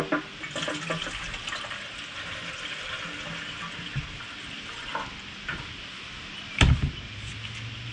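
Gasoline poured from a plastic jerry can's spout into a small, empty engine fuel tank: a steady trickling fill with a few clicks near the start as the spout is handled. About six and a half seconds in there is a loud thump as the can is set down on the pavement.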